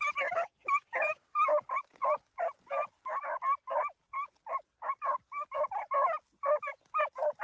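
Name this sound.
beagle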